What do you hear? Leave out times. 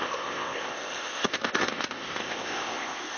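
Fireworks display: a dense, irregular run of bangs and crackling from shells and spark fountains.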